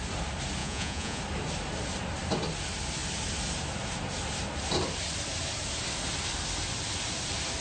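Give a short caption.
Fried rice being stir-fried in a steel wok over a high gas flame: a steady low rumble from the wok burner under the sizzle of the rice.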